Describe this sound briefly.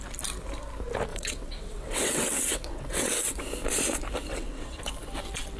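Close-miked eating sounds: a person chewing and slurping noodles.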